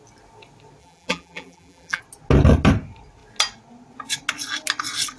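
A few light clicks, then a heavy knock about halfway through, followed by a metal utensil clinking and scraping against a ceramic bowl as flour and water are stirred into a paste.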